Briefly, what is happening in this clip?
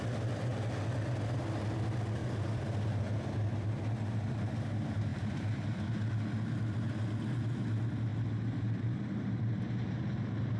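IMCA modified race cars' V8 engines running together as a pack, a loud, continuous engine drone whose pitch shifts a little as the cars go around.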